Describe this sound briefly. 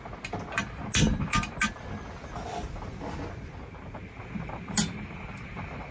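Igniter of a remote-canister gas camping stove clicking several times as the burner lights.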